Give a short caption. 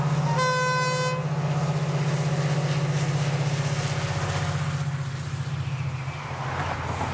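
GM 071 class diesel-electric locomotive passing with a loaded steel train: its EMD two-stroke engine hums strongly.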